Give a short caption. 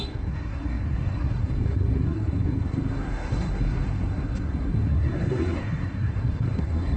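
Street traffic: motor vehicle engines running and passing in a steady rumble.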